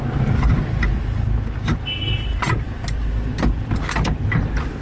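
Scattered light clicks and knocks as a car's accelerator pedal assembly is handled and worked loose from its mounting, over a steady low rumble, with a brief high tone about two seconds in.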